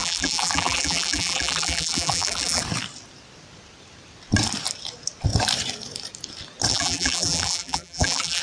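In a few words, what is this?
slime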